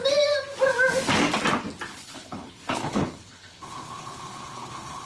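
A woman's voice in a drawn-out, gliding hum for about a second, then two rough scraping bursts as a large cardboard Christmas-tree box is handled. About three and a half seconds in, a steady hum with a thin, even high whine sets in, from an oven running.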